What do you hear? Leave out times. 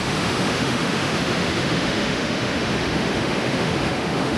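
Steady, loud roar of rushing whitewater.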